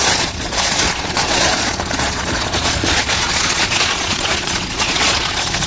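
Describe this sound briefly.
Thin clear plastic packaging bag crinkling and crackling as hands handle it and tear it open.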